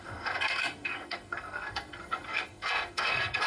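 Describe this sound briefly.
A metal nut being spun by hand onto a threaded bolt through a stainless steel barrier base, giving an irregular run of light metallic clicks and rattles.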